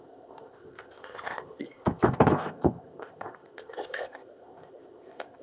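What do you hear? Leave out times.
Cups and a spoon being handled while instant coffee is made: scattered clinks and knocks.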